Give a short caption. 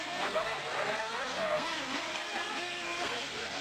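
Several radio-controlled off-road racing buggies running on the track together, their motors revving up and down: many overlapping pitches rising and falling continuously as they accelerate and brake.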